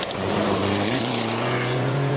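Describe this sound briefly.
A Mitsubishi Lancer Evolution's turbocharged four-cylinder rally engine accelerating on gravel, its pitch climbing steadily.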